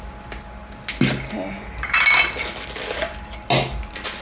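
Metal lid of a Funko Soda tin can being worked off by hand, then set down on the table. There is a sharp metallic click about a second in, a short ringing clink around the middle, and another sharp clack near the end.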